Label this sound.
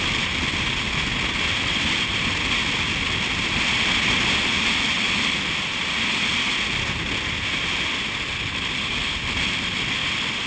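motorboat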